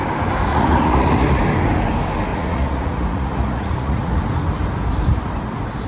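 Street traffic noise, swelling about half a second in as a vehicle passes, with a few short, high bird chirps in the second half.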